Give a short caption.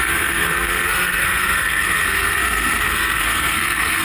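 Westfield race car's engine pulling hard, heard from the open cockpit, its pitch climbing through each gear and dropping back at every upshift, again and again, with a constant rush of noise underneath.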